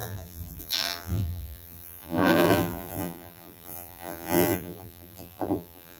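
Handling noise from a plastic soda bottle and a drinking glass being moved about: a few scattered rubs and knocks, the loudest a short rustling stretch about halfway through.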